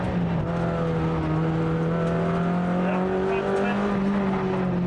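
Rally car engine running hard at high revs, heard from inside the cabin. The pitch holds fairly steady, climbs a little about four seconds in, then eases.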